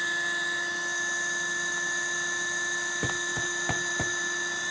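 Built-in electric pump of an Intex air mattress running with a steady whine and hiss. Four quick light knocks come about two-thirds of the way in.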